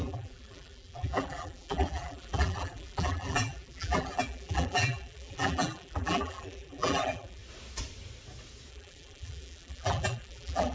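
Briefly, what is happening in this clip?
Steel meat cleaver chopping meat on a wooden chopping board.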